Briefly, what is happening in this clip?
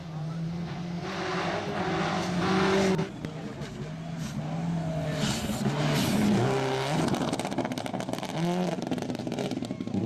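Rally cars at speed on a dirt stage. Their engines rev up and drop back through gear changes, and each car rises and fades as it passes, with gravel spraying from the tyres.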